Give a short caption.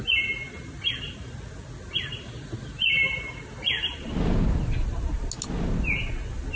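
A bird calling over and over outdoors.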